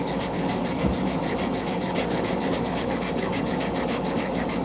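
Felt-tip marker colouring in on paper: a faint, steady rubbing of the tip across the page as an area is filled in.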